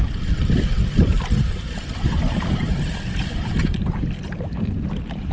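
Wind buffeting the microphone over choppy sea water slapping against a small outrigger boat, an uneven low rumble with a few faint knocks.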